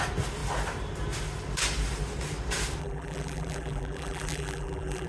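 Cardboard tripod box and bubble-wrap packaging being handled: scattered rustles and crinkles, with one sharp crackle about two seconds in, over a steady low hum.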